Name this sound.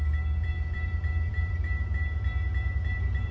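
train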